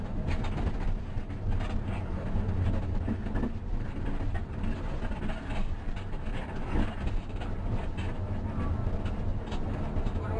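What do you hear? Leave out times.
Hino RK8 260 bus running at speed, heard from inside the front of the cabin as a steady engine and road rumble.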